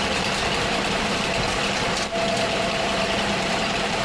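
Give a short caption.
Scattered sharp knocks and taps as a wooden bed and its bedding are handled and a blanket is shaken out, over a steady low hum.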